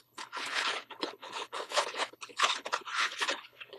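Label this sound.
balloon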